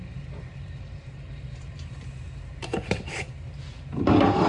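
Spice jars being handled and swapped: a few light clicks about three seconds in, then a louder rattling clatter near the end, over a faint low hum.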